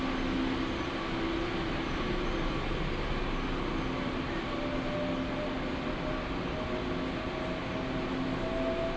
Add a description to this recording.
in the station platform, The train travels, walking in the station